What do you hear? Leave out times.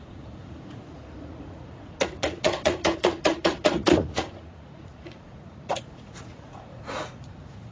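Plastic dirt cup and filter of a Bissell CleanView vacuum being knocked against the rim of a plastic garbage can to shake the dust out.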